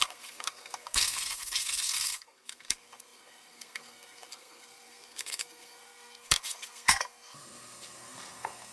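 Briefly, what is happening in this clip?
Edge of a clear plastic aircraft nav-light lens being worked by hand with a small tool, trimming it to fit.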